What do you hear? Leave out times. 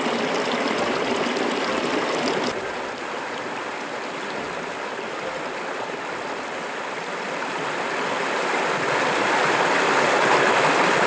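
Shallow river water running fast over rocks in riffles, the flow high after recent rain.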